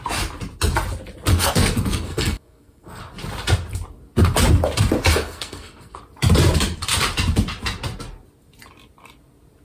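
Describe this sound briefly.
A German Shorthaired Pointer leaping after soap bubbles.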